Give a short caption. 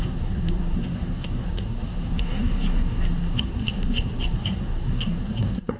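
Steady low hum or rumble with small light ticks scattered irregularly through it.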